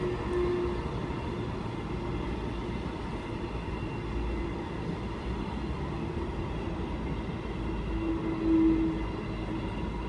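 A long train of hopper wagons rolling past at speed, a steady rumble of wheels on rail. A low tone in the rumble grows louder for a moment about eight and a half seconds in.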